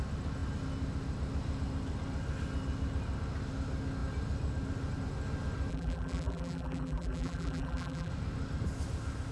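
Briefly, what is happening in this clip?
Amtrak diesel passenger locomotive idling while the train stands at the station: a steady low engine rumble with a constant hum.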